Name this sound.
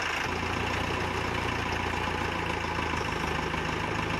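tractor engine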